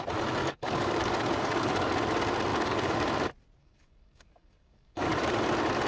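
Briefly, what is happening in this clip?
Cobra domestic electric sewing machine stitching a seam.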